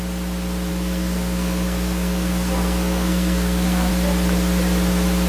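Steady electrical mains hum in the recording: a low, unchanging buzz made of several held pitches over a faint hiss.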